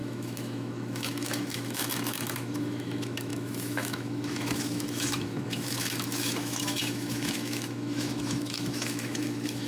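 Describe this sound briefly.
Plastic cling wrap being pulled, torn and crinkled as it is pressed over a bowl.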